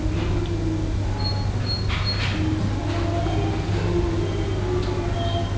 inside the 2nd floor of the takasaki ballet studio. a class of young students rehearsing a chorus with their teacher - background the permanent wind of the aircondition and steps in the floor
international city scapes - social ambiences and topographic field recordings